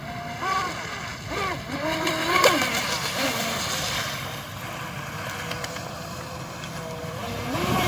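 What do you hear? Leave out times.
Pro Boat Shockwave RC speedboat's brushless electric motor whining at speed on a 6S battery, with the hiss of the hull and spray on the water.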